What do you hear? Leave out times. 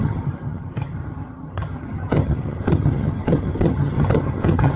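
Aerial firework shells bursting in rapid volleys.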